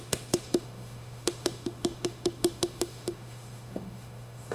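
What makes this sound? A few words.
pottery paddle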